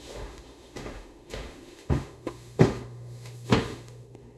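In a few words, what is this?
footsteps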